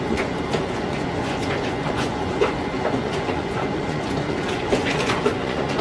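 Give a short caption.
Pancake batter being stirred and mixed in plastic tubs, with scattered light clicks and taps of utensils against the plastic over a steady background noise.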